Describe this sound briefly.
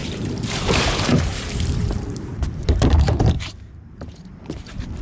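Water sloshing and dripping as a large magnet-fishing magnet is hauled up on a rope out of the water.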